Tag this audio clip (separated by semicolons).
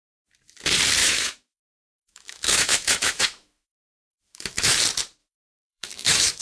paper-rip; paper-tear; spiral-notebook; paper; rip; tear